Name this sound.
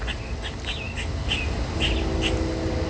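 birds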